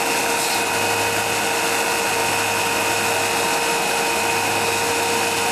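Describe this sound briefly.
Belt grinder running a worn 400-grit belt while the steel tang of a knife handle is held against the contact wheel. It is a steady, even grinding hiss over the machine's constant hum, starting and stopping abruptly.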